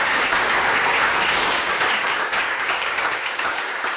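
Audience applauding, a dense mass of many hands clapping that begins to die down near the end.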